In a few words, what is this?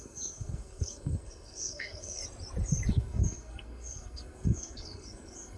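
weaver bird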